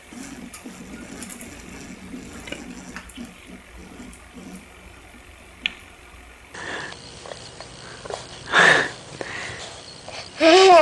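A toddler's voice: two loud excited vocal outbursts about eight and a half and ten and a half seconds in, the second rising and falling in pitch. Before them there are only faint low baby murmurs and a single sharp click about five and a half seconds in.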